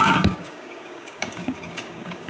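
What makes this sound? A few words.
potato masher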